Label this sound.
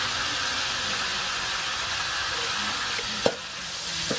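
frying food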